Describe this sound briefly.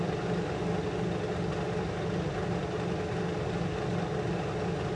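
Steady, even drone of a clean-room air blower.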